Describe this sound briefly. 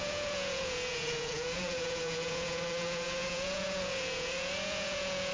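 Furibee X215 Pro racing quadcopter's motors and propellers whining, picked up very loud by a camera riding on the quad itself. One steady tone with its overtones, its pitch wavering gently up and down as the throttle changes.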